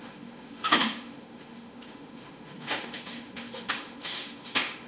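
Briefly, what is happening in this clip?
A basset hound pawing and nosing at a granite kitchen counter: scattered short scratchy noises and soft knocks.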